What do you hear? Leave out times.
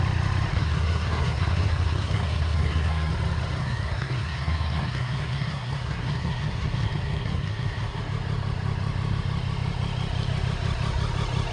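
Triumph Street Triple RS's 765 cc inline three-cylinder engine idling steadily.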